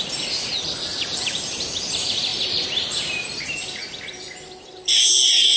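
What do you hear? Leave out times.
Birds chirping over a steady high hiss.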